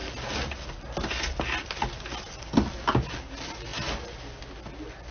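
Ribbon rustling and crinkling as it is handled and cut with scissors, with a couple of soft snips a little under halfway through.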